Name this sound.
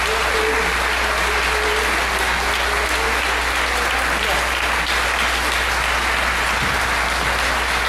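applause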